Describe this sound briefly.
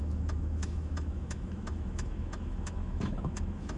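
Car engine and road noise heard from inside the cabin while driving: a steady low rumble.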